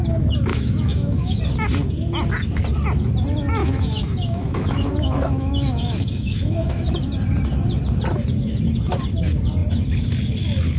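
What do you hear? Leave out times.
Young puppy suckling at a baby bottle's teat: many short clicks and small squeaks, over a low steady rumble.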